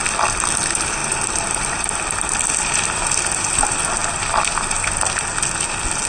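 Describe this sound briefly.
Fingers pressing and digging into the pulp of a halved pink grapefruit: a fine, wet crackling of juice sacs bursting, with a few louder pops.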